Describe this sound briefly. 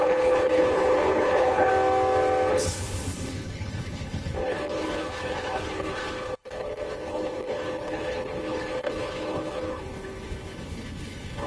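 A diesel locomotive engine runs loudly.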